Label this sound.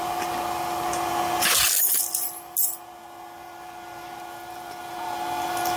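tent poles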